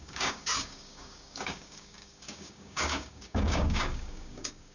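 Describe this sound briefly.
Clicks and knocks of audio gear being handled and switched on.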